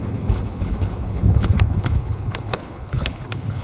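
A low, steady rumble with scattered light clicks and knocks: footsteps and phone handling while walking along a wooden dock.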